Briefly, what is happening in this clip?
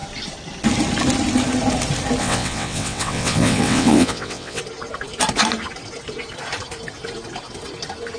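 Water running from a spout onto a small metal water wheel that drives a barbecue rotisserie, heard in several short stretches that cut in and out abruptly.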